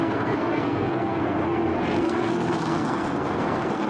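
A field of race trucks' engines running together around an oval track: a steady, loud drone with a swell about two seconds in as trucks pass.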